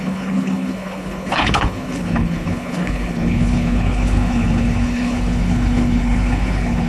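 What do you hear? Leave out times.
Diesel engine of an Escorts Digmax backhoe loader running steadily beside a tractor, with dirt pouring from the bucket into a steel trailer. A few sharp knocks come through.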